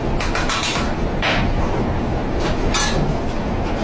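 A metal spoon stirring a mixture in a glass jar, clinking and scraping against the glass in a few irregular strokes.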